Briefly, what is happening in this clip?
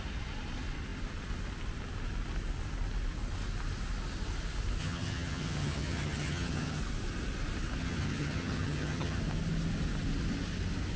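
Road traffic on a rain-wet road: a steady low rumble of traffic.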